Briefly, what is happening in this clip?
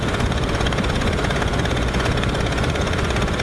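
Verner 3V three-cylinder radial engine and propeller of a Legal Eagle XL ultralight running steadily at cruise power, loud and close, mixed with the rush of the airflow.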